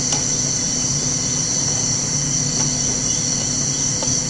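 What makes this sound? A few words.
chicks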